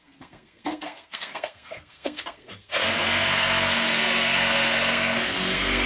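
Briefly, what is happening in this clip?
A few sharp knocks and clicks of work handling.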